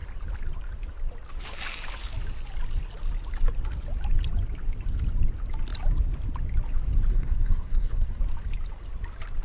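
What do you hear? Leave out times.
Small waves lapping against a rocky lakeshore.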